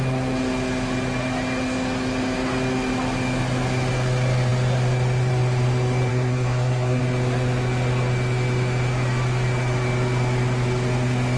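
Water cannon pumping: a steady droning hum over the hiss of the water jet and falling spray. It gets a little louder about four seconds in.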